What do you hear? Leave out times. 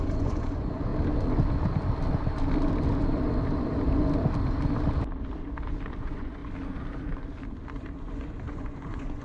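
Mountain bike riding noise: knobby tyres rolling over a gravel forest track, with wind and rattle on the camera, and a steady hum in the first part.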